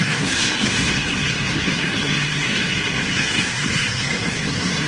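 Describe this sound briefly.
LSWR T3 class 4-4-0 steam locomotive No. 563 working past with a train of coaches: a loud, steady rush of exhaust and wheel and rail noise.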